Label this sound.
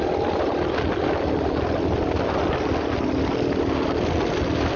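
quad bike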